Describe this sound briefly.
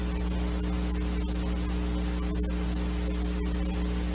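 Steady low electrical mains hum with a faint hiss underneath, unchanging throughout.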